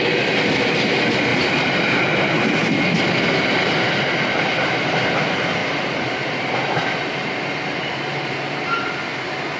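Container wagons of a Freightliner freight train rolling past on the platform line, wheels clicking over the rail joints. The rolling noise fades from about three seconds in as the last wagons pull away, leaving a lower steady hum.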